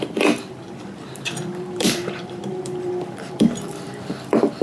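A few light clicks and taps from handling the unplugged plastic wiring connector of an exercise bike's resistance motor, the sharpest about two seconds in, followed by a faint brief hum.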